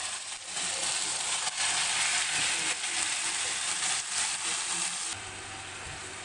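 Yogurt-marinated chicken pieces sizzling loudly in hot oil in a frying pan as they go in, with a few knocks from a silicone spatula pushing them about. About five seconds in, the sizzle drops to a quieter, steady level.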